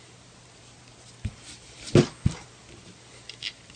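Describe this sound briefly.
Clicks and light knocks of a plastic Ruger BX-25 magazine and its bandolier shell holder being handled.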